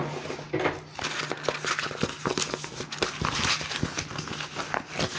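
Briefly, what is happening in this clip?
Paper rustling and crinkling as a rolled diamond painting canvas and a paper flyer are handled.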